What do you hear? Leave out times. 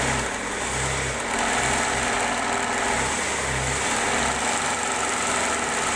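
Electric sewing machine running steadily as its needle stitches an embroidery outline through hooped fabric.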